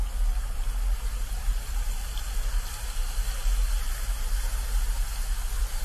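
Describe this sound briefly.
Wind buffeting a handheld camera's microphone: a steady, fluttering low rumble over outdoor ambience.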